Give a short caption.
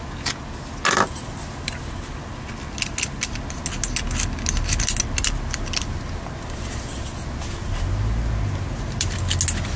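Small sharp clicks and light taps of a plastic-and-metal compass cutter being handled and adjusted.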